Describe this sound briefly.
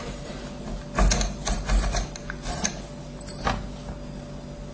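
Handling noise: a scattering of light clicks and taps as a hand moves mango slices and plates.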